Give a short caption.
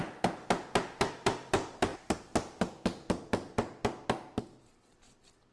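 Pork loin for tonkatsu being pounded flat with a meat mallet on a wooden cutting board.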